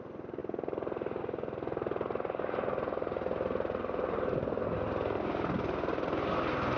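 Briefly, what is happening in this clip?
Airbus Helicopters EC130T2 (H130) flying low nearby, with steady turbine whine and rotor noise from its Arriel 2D turboshaft, main rotor and Fenestron tail rotor.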